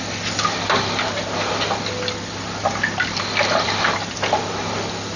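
Scattered faint clicks and light knocks, the loudest about half a second in, from a wooden spoon stirring thick syrup in a metal stockpot, over a steady low hum.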